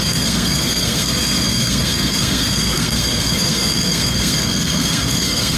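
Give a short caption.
Sonofresco fluid bed coffee roaster's hot-air blower running steadily with a high whine as it churns the beans in the roasting chamber.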